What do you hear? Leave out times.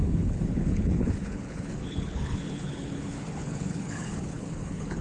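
Wind rumbling on a handheld phone's microphone as a bicycle is ridden along a dirt lane.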